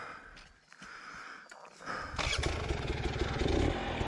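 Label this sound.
dirt bike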